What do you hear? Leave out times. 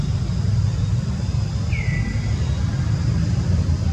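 Outdoor ambience: a steady low rumble.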